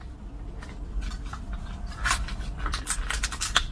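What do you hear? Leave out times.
Plastic parts of a smashed DJI FPV drone and its goggles cracking, snapping and clicking as they are pried and pulled apart with a hand tool, in irregular clusters of sharp clicks.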